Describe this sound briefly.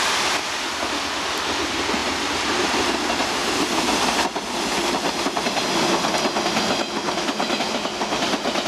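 JR 485-series electric train passing close, its wheels clacking over rail joints in a steady rhythm, under a constant hiss of wind and rain.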